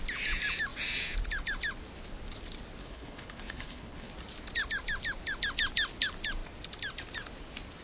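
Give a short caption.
Small songbirds at a feeder giving rapid series of short, high chirps.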